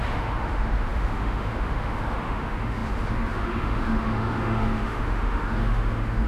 Sonnenallee, Neukölln, Berlin - abandoned factory
walk and ambience in an abandoned factory. this building is relatively new, according to a worker i've spoken too, but is in the process of beeing dismantled for the A100 motorway.
(Sony PCM D50, DPA4060)